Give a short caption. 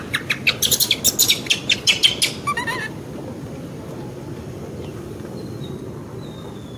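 Infant long-tailed macaque crying.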